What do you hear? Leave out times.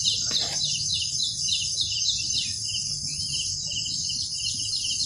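A steady high-pitched chorus of insects, finely pulsing throughout, with a bird giving several runs of short, low, repeated calls.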